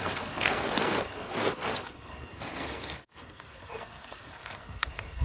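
Leafy greens and big leaves rustling and crackling in several bursts as they are handled and pressed into a bamboo basket; the rustling cuts off abruptly about halfway through, followed by a quieter stretch with light ticks. A short animal call starts right at the end.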